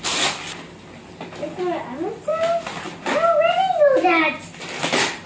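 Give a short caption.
Wrapping paper rustling and crinkling as it is pulled off a cardboard box, in several short bursts.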